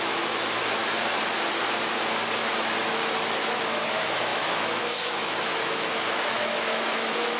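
R68A subway train standing in the station with its doors open, its equipment giving a steady hum over the rushing noise of the platform. A brief hiss comes about five seconds in.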